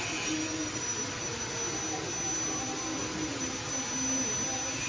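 Steady whooshing drone of a running machine, even and unbroken throughout.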